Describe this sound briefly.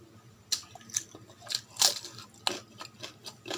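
Close-miked eating sounds: wet chewing and mouth clicks of rice and curry, with fingers mixing rice on a steel plate. Many short clicks run throughout, with a couple of longer rustling bursts.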